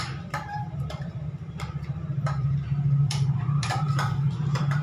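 A metal spoon clinking and tapping irregularly against steel cooking vessels as ground coconut paste is scraped into the pot, with a steady low hum underneath.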